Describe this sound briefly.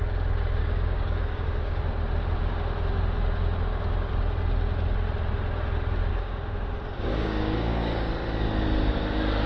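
BMW F800 GSA motorcycle's parallel-twin engine running as it rides.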